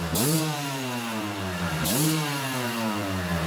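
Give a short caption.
Two-stroke enduro motorcycle engine blipped on the throttle about a dozen times, each rev rising sharply and falling back.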